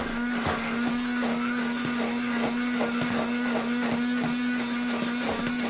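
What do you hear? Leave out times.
Stick blender (immersion blender) running steadily in thick hot-process soap batter: a constant motor hum, with irregular clicks and knocks as the blade churns the stiff paste.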